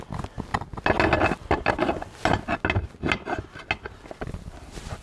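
Irregular metallic clicks and knocks of a combination wrench and an Allen wrench working a new nylon locking nut onto the adjuster screw of a Harley Sportster primary chain tensioner. The louder clicks come at uneven intervals, several to a second.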